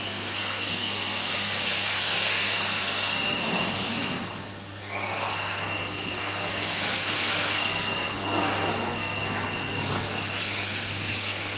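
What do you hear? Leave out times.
Powered-on 1500 W fiber laser welding machine running, its cooling unit giving a steady whirring with a thin high whine over a low hum.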